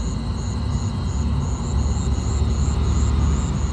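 Low steady rumble of a car driving along a road, with crickets chirping in a regular rhythm over it, about three chirps a second.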